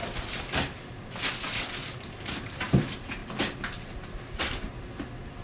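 Kitchen handling noises: scattered knocks and clatters with rustling, as of cupboards and cookware being moved, the heaviest a thump about three seconds in.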